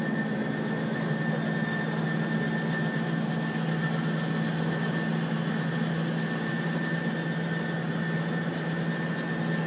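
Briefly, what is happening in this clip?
Volvo B10BLE bus engine and ZF automatic gearbox, heard from on board.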